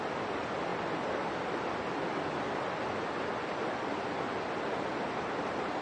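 Steady, even rushing noise with no change in level, like running water; no monkey calls are heard.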